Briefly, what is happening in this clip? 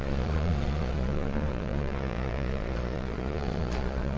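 Kobelco ED150 Blade Runner excavator's diesel engine running steadily while the boom and arm are worked hydraulically, the hum shifting in pitch a few times under load. Several sharp metal clanks come from the working arm and bucket.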